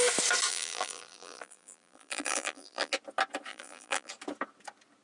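Mitre saw's spinning blade cutting through a wooden board, the loud cut ending and the blade dying away about half a second in. After a pause, a run of short, light knocks and clicks.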